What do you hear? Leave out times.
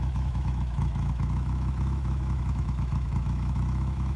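BSA Gold Star's single-cylinder engine and exhaust idling steadily.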